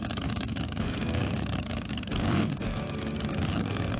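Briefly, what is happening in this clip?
Supercharged gasoline drag boat engine idling with a rapid pulsing beat.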